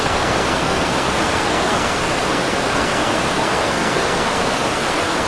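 Waterfall pouring into a rock pool, making a steady, unbroken rush of water; its flow is swollen after rain.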